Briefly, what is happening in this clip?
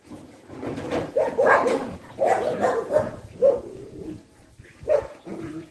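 Dogs barking and yipping in short bursts while they chase and wrestle in play, with clusters of rapid barks several times and quieter gaps between.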